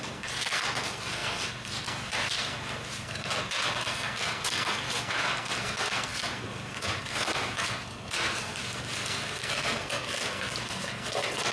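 Irregular clattering knocks and clicks, several to the second at times, over a low steady hum.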